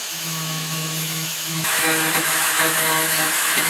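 Angle grinder with a sanding disc grinding damaged fibreglass off a kayak hull. A steady motor whine sits under a rasping grind, and the grind gets louder about two seconds in.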